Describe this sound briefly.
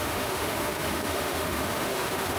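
Small waterfall splashing steadily into a shallow pool, an even rushing of falling water.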